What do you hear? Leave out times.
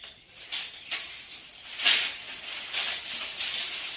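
A bundle of dry jute sticks rustling and clattering against each other as it is sorted and gathered by hand. The rustling is uneven.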